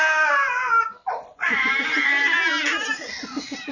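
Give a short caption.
A toddler crying in two long, loud wails.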